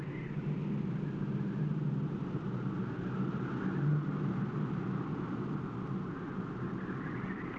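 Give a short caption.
Strong wind blowing through a snowstorm, swelling and easing, with a low rumble under a wavering high whistle.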